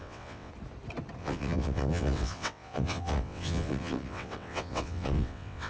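A run of knocks, clunks and rattles as a handheld camera is handled against a car door, with heavy thuds about three and about five seconds in.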